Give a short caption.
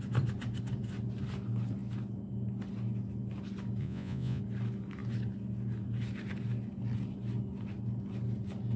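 Paper shop towel rubbing and scrunching against a pistol frame in gloved hands: a run of short scraping rubs.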